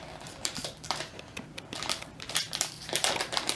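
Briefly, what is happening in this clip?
Scissors cutting through a crinkly plastic blind bag, with the packaging crackling and rustling in quick, irregular bits.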